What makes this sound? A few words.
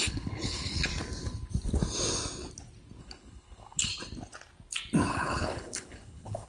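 chewing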